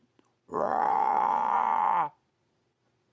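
A man's drawn-out vocal groan, held for about a second and a half, its pitch sagging at the end.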